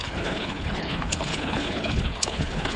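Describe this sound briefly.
Mountain bike riding over a dry, rocky dirt trail: tyre crunch on dirt and stones with scattered sharp clicks and rattles from the bike, under steady wind noise on the action camera's microphone.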